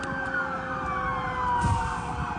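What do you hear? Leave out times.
Police car sirens sounding.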